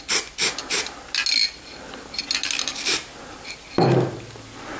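Spray adhesive hissing from an aerosol can in several short bursts, with clicks from handling, and a sharp knock about four seconds in.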